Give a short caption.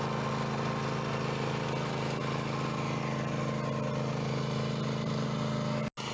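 BCS 740 Power Safe two-wheel tractor's engine running steadily, driving a front-mounted vegetation shredder through tall grass and weeds.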